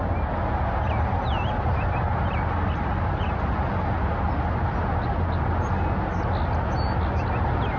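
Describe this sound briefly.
Outdoor background of a steady low mechanical hum under a wash of noise.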